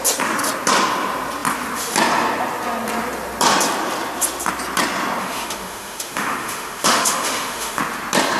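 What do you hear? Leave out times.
Tennis rally: a steady series of sharp knocks as the ball is struck with rackets and bounces on the court, each hit echoing around an indoor tennis hall.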